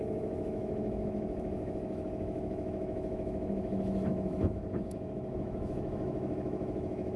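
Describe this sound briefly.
Running sound of a JR West 201 series thyristor-chopper electric multiple unit heard from inside the car.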